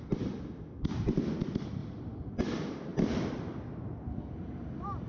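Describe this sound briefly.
Aerial fireworks going off in a rapid series of sharp bangs from launches and bursts.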